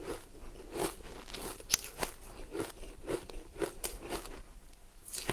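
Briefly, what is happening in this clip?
Close-up crunching and chewing of frozen green-coated ice chunks.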